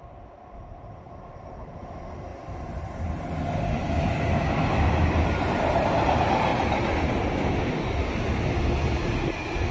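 Freight train of tank wagons approaching and rolling past. The rail noise grows louder over the first four seconds or so, then settles into the steady running of the wagons' wheels on the rails.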